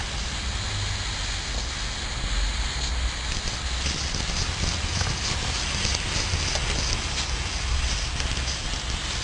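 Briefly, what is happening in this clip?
Steady hiss of the lighter-gas burner firing the boiler of a miniature HO scale live-steam locomotive as its small two-cylinder steam engine runs.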